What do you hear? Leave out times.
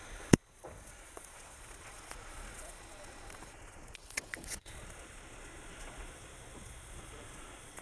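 Outdoor ambience in falling wet snow.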